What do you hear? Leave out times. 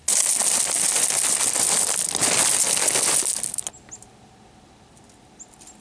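Close, dense crunching and rustling.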